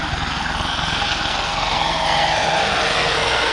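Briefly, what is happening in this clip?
Airbus Helicopters EC120B Colibri at take-off power, its Turbomeca Arrius 2F turboshaft whining over the beat of the main rotor as it climbs away past the camera.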